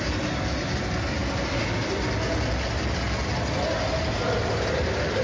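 Small dragon-themed roller coaster train running along its steel track, a loud steady rumble filling a large hall.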